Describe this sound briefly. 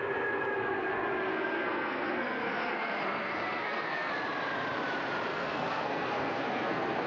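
Formation of eight F-2 and F-15 jet fighters flying over.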